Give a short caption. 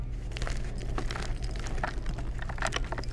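Glitter-topped blocks of gym chalk crushed by fingers.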